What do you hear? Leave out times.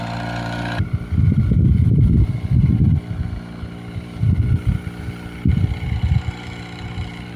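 Small engine of a motorized backpack sprayer running steadily while it sprays, with repeated loud low thumps on the microphone.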